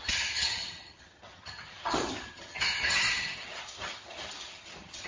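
Metal clanks and clicks from the hardware of a Finnlo Maximum FT1 cable tower as it is adjusted by hand, in about four separate short bursts.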